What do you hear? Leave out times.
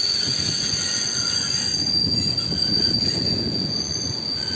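ED4M electric multiple unit pulling in alongside a platform: wheel and running noise swells as the cars come past.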